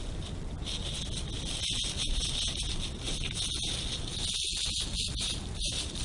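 A badger rummaging right at the trail camera: close, irregular rustling and brushing as its fur rubs against the camera and the leaf litter, heaviest around the middle, over the camera's own steady hiss.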